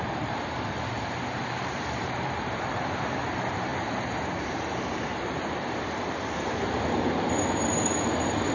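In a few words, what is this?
train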